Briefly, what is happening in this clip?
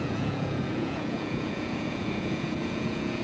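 Motorcycle engine running under way, its pitch rising and falling as the speed changes.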